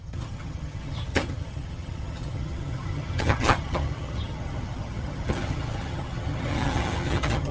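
Knocks and clatters of a corrugated RV sewer hose being pulled out of its storage on the camper van, then a scraping rustle near the end as the hose slides free, over a steady low hum.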